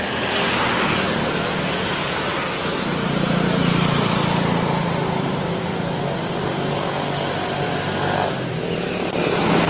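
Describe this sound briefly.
Motor vehicles passing on a road: engine and tyre noise swells and fades several times.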